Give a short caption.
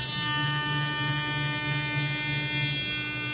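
CNC router spindle running as its bit cuts along the edge of a 3/4-inch walnut workpiece.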